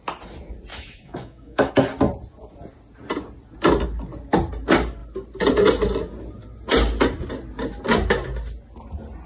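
Plantation shutter louvers being pushed and tilted shut by hand: an irregular run of clacks and knocks, the loudest about six and a half seconds in.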